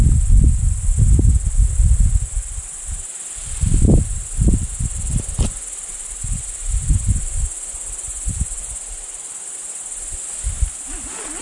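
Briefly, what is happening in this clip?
Insects chirring steadily, a high thin hiss that runs unbroken.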